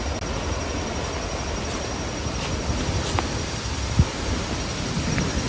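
Steady outdoor ambience with insects, crickets or katydids, chirring in a thin, unbroken high trill. One soft knock about two-thirds of the way through.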